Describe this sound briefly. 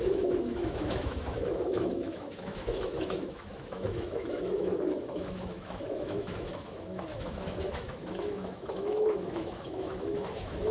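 Several Alföldi-Körösi tumbler pigeons cooing continually, their low coos overlapping.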